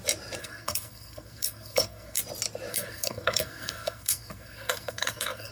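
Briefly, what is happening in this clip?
Irregular sharp metallic clicks and clinks as a thread-cutting tap, gripped with pliers, is turned back out of a steel wheel-hub sleeve.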